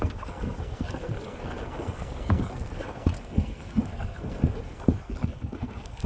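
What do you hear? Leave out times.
Small boat on a river: water slapping and splashing against the hull with irregular knocks, over wind rumbling on the microphone.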